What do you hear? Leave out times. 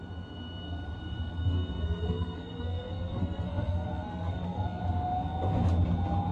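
Toyo IGBT VVVF inverter and traction motors of a Hiroshima Electric Railway 1000-series low-floor tram accelerating.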